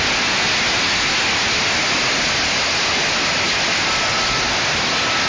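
Torrential rain pouring down onto paving, a very loud, dense, steady hiss of splashing water.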